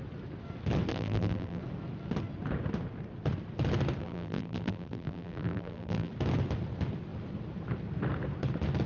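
Fireworks display: aerial shells bursting overhead in a rapid, irregular run of sharp bangs and booms, one on top of another with ringing between them.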